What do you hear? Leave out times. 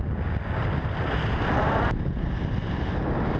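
Loud wind rushing over the microphone of a pole-mounted action camera during a fast ski run, mixed with the hiss of skis carving on packed snow.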